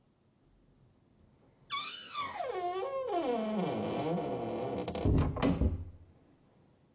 Soundscapes > Indoors
Creaking wooden door v01
Wooden room door creaks when closing